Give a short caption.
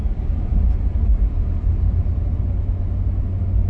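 Car driving on a city street, heard from inside the cabin: a steady low rumble of engine and tyres, its pitch shifting as the car speeds up and slows.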